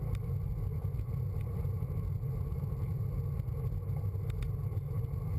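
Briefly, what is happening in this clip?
Steady wind rush buffeting the microphone of a handlebar-mounted camera on a road bike riding along at speed, a constant low rumble with no breaks.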